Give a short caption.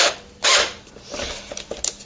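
Kenwood Chef mixer housing parts being worked into place by hand: scattered clicks and knocks.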